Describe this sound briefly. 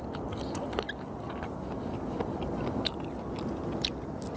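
Close-up mouth sounds of chewing raw sliced skate and kimchi: wet clicks and crunches, many short sharp ones scattered throughout, over a steady low background rumble.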